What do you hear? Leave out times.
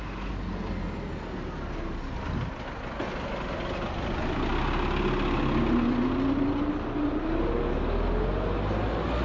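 Motor vehicle engine running under a steady low rumble.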